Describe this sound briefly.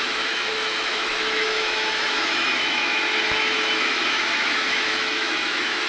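Hair dryer blowing steadily with a vacuum cleaner running underneath: an even rush of air over a constant motor hum and a faint high whine, unchanging throughout.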